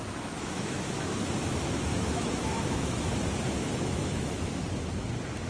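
Wind buffeting the microphone while cycling along the trail, a steady rushing noise that swells a little over the first couple of seconds.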